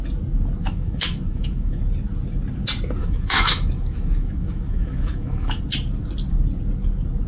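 Spoon and fork clicking and scraping against a plate while scooping rice: a handful of short sharp clicks, the loudest and longest about three seconds in.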